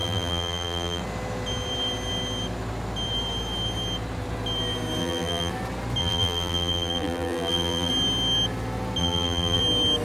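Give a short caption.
Caterpillar M316F wheeled excavator's diesel engine running.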